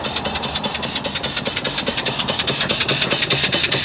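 Model steam engine (2-inch bore, 2.5-inch stroke) running on steam from a boiler, its exhaust beating evenly at about six to seven beats a second over a steady steam hiss that grows louder in the second half.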